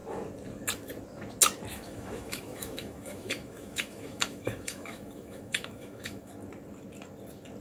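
Chewing crisp unripe mango slices in a wet, spicy rujak sauce: a run of faint, irregular crunches and wet mouth clicks, the sharpest about one and a half seconds in.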